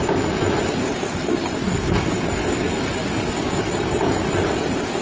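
Kelud volcano erupting: a steady rushing roar, with a sharp crack about two seconds in and a few smaller cracks.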